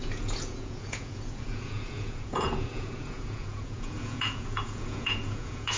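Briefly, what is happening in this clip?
Scattered light clicks and clinks of a metal safety razor and shaving gear being handled and set against hard bathroom surfaces.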